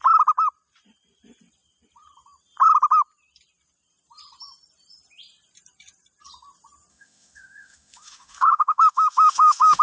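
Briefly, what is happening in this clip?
Zebra dove (perkutut) calling.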